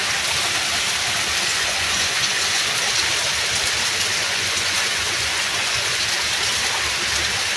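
Steady rain falling on foliage, an even constant hiss, with water streaming off a roof edge.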